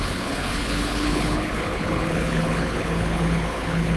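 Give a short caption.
Diesel train engine running.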